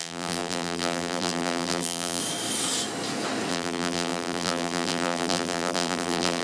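Belt-driven roughing lathe cutting a wooden block into a rough bobbin shape, its cutters shaving the spinning wood, over the steady clatter of line-shaft machinery. A sharper cutting noise comes about two seconds in and lasts about a second.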